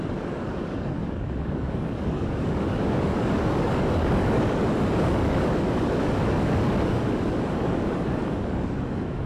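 Airflow rushing over the onboard camera's microphone on a RocHobby V-tail RC glider in flight: an even rush of wind noise with no motor note, swelling louder in the middle.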